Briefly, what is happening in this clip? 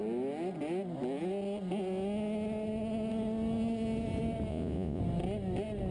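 Motocross dirt bike engine revving hard, heard close up from the rider's helmet, its pitch climbing and dropping again and again as it is throttled through the race.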